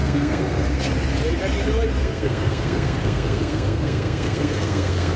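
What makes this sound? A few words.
vehicle engine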